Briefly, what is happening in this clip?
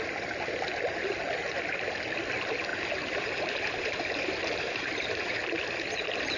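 River water running over a low rock weir, a steady rushing.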